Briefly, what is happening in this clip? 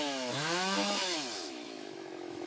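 Two-stroke chainsaw limbing branches from a felled cashew tree.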